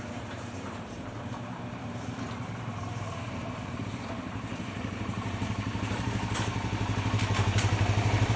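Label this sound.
motorcycle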